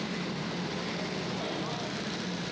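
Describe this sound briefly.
A pack of midget race cars running at speed together, their engines blending into one steady, dense drone.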